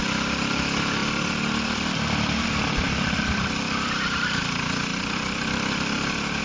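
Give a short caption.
Briggs & Stratton LO206 single-cylinder four-stroke kart engine heard from on board. Its pitch falls off and climbs again several times as the kart slows for corners and accelerates out, over a steady rush of wind noise.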